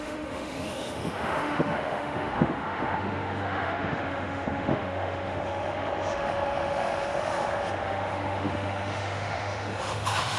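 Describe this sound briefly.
Electric Losi Promoto MX RC dirt bike riding on asphalt.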